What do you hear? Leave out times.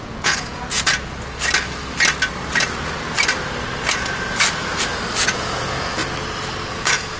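Green coconut husk being pried and ripped off by hand on an upright blade: an irregular run of sharp cracks and snaps as the fibrous husk splits, over a steady low street rumble.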